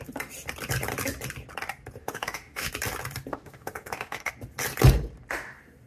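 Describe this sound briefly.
Rapid clattering of small plastic sport-stacking cups (mini speed-stacking cups) being upstacked and downstacked at speed through a full cycle.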